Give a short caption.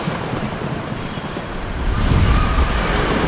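Ocean surf washing on a sandy beach, with a horse neighing.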